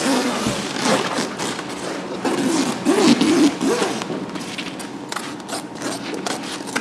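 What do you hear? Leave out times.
Heavy coated tent fabric crackling and rustling as it is pulled and ripped apart by hand, with dense sharp crackles.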